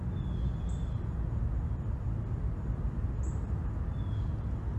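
Steady low rumble of ocean surf breaking on a beach, with two faint short high chirps, about a second in and again a little after four seconds.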